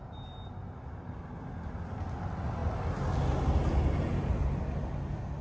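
A motor vehicle passing by, its engine rumble and road noise swelling to a peak about three and a half seconds in and then fading. Two short high beeps sound near the start.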